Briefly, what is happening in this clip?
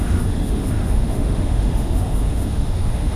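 Cat purring steadily right at the microphone: a continuous low rumble.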